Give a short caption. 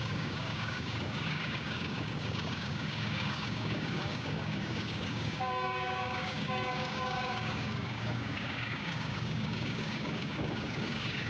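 Steady loud rumble and rush of the Khyber Mail passenger train running at speed, heard from an open coach doorway: wheels on rail and wind.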